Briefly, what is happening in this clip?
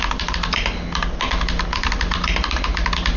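Fast, continuous typing on a custom 60% mechanical keyboard: Everglide Dark Jade linear switches, lubed with Krytox 205g0 and filmed, on a brass plate in a Tofu 60 case, under PBT OEM-profile blank keycaps.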